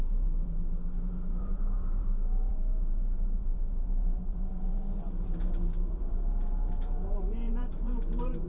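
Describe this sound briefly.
A car engine running steadily, its pitch shifting slightly.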